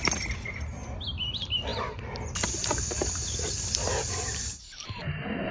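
Garden hose spraying a jet of water, a steady hiss for about two seconds, while a dog snaps and growls at the stream; before that, scuffling clicks and a few short chirps.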